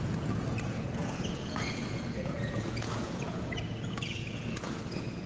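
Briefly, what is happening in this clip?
Badminton rally.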